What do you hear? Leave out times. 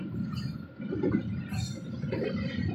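Freight train of intermodal container cars passing a level crossing: a steady rumble of wheels on rail with uneven surges, and scattered metallic clinks and squeals from the cars.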